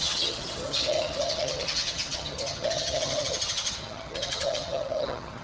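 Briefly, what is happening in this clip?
A dove cooing.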